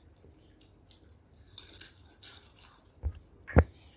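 Crisp potato chips being bitten and chewed, with faint scattered crunches. Near the end come two dull knocks about half a second apart, the second the loudest.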